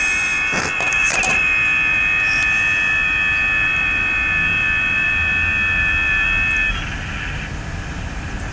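Several FT8 digital-mode signals on the 10-metre band (28.074 MHz), received on an Eton G6 Aviator portable radio: overlapping steady tones over band hiss. The tones stop together about three-quarters of the way through, leaving only hiss, and a new set starts near the end; this marks the break between 15-second FT8 transmit periods. Two sharp clicks about a second in.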